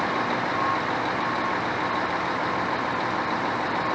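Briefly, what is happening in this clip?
A mobile crane's diesel engine running steadily.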